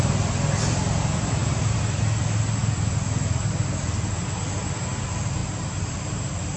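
Low, steady engine rumble of a motor vehicle, slowly fading.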